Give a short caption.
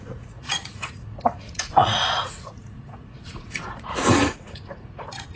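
Close-up eating of saucy Samyang spicy instant noodles.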